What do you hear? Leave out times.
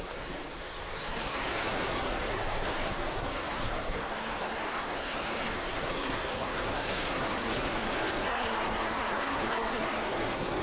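Ocean surf: waves breaking and washing onto the beach.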